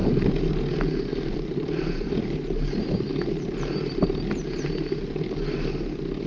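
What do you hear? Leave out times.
Wind rumbling on the camera microphone and tyres rolling over a dirt trail as a mountain bike is ridden, with a couple of sharp knocks from the bike over bumps.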